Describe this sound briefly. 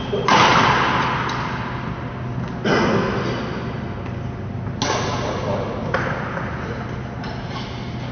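Badminton rally.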